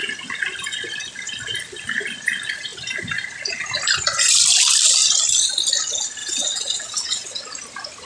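Stream water trickling and burbling steadily, with a brief loud hiss of noise about halfway through.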